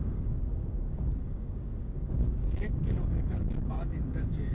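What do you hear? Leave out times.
Steady low road and engine rumble of a car cruising at expressway speed on a concrete road surface, heard from inside the cabin.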